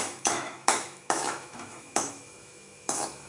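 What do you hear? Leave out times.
Perforated metal ladle knocking and scraping against an aluminium kadai while stirring cashews and raisins frying in ghee.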